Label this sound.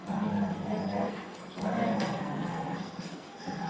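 dog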